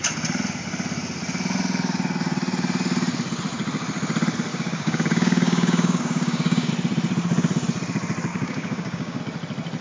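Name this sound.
engine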